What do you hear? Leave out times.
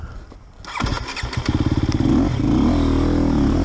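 Enduro motorcycle engine running under changing throttle on a rocky forest trail, with short knocks from the bike over rocks and roots.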